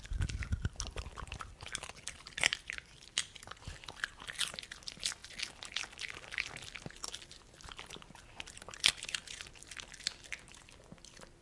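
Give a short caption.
Italian greyhounds crunching and chewing popcorn close to the microphone, a dense run of sharp crackling bites.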